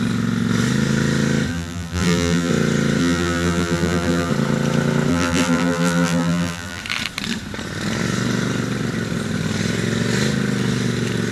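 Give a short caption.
ATV engine running under load as the quad crawls through deep mud and water, its revs wavering slightly.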